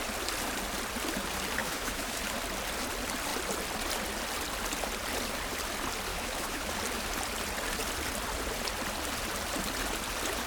Wuhletal, Biesdorf, Berlin - river Wuhle murmuring water flow
Berlin, Wuhletal, river Wuhle murmuring on various levels and frequencies
(SD702, DPA4060)
Berlin, Germany, 16 April